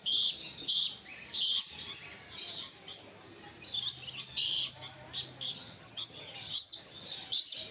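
Sun conures calling: a busy string of short, high-pitched squawks and chirps in repeated bursts, with a few sharp clicks among them.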